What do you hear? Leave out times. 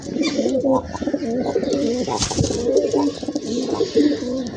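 Pigeons cooing in a string of repeated rolling phrases, one after another.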